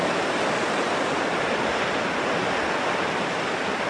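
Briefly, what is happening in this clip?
Sea surf breaking and washing over a rocky shore.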